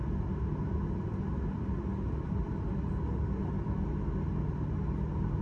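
Jet airliner cabin noise while taxiing: the engines run at low taxi power, a steady low rumble and hum that does not change.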